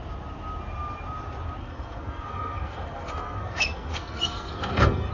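A steady low rumble of a vehicle engine running, under a sheet-metal enclosure gate that rattles and clanks several times as it is handled, loudest about four and a half seconds in.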